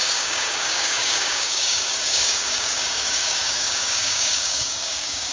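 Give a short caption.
Rescue helicopter's turbine engines running, a steady rushing noise with a high thin whine that slowly rises in pitch.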